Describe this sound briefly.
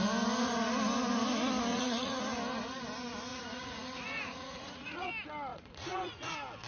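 Small two-stroke engines of 1/5-scale gas RC cars revving up and down as they are driven, with a buzzy, rasping note.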